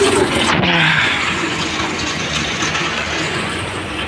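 Water gushing from a tap into a plastic bucket, a steady splashing rush as the bucket fills, with a short knock under a second in.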